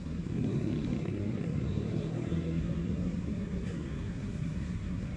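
Motorcycle engine running on the road, a steady engine hum that grows louder about half a second in and then holds, over low road and wind noise.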